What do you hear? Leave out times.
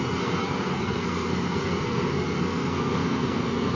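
Volvo EC210 LC excavator's diesel engine running under digging load, its level swelling and easing as the bucket works the wet mud.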